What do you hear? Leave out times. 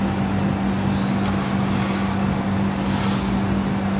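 Steady mechanical hum with a constant background hiss, and a few faint light sounds of sliced shallots, ginger and chili being pushed off a ceramic plate into a metal pot.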